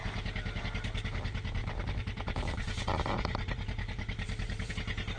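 Small fishing boat's engine running steadily with a fast, even chugging of about nine beats a second.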